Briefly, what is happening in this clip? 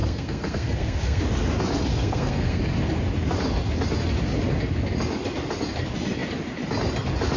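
Loaded autorack freight cars rolling past.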